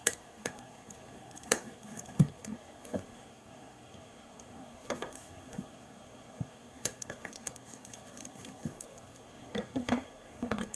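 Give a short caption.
Scattered sharp clicks and light taps of metal needle-nose pliers and a handled circuit board as electrolytic capacitors are twisted off it.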